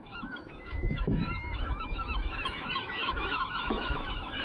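A flock of birds calling: many short, overlapping calls that grow louder and busier after about a second. Two soft knocks sound under them.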